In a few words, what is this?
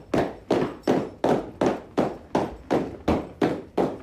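strikes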